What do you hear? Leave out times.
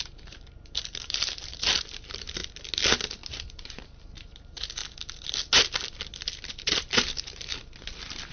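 Foil baseball-card pack wrappers being torn open and crinkled in the hands, in repeated bunches of crackling tears with short pauses between.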